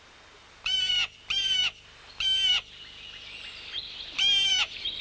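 A bird of prey calling: four short, clear calls, three close together and the last about two seconds later.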